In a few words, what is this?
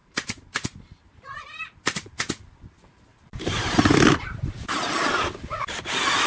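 drill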